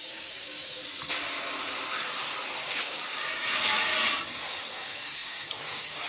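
Kitchen faucet running into a stainless-steel sink, water splashing into and over a small stainless camping pot as it is rinsed of cooked-on food. The flow goes from a single stream to a spray, and the sound grows fuller about a second in.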